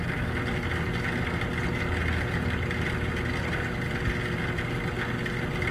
Motor on Boiler.
This is the sound of a small motor (water pump) on a boiler. Recorded in stereo with a Sony PCM-D100.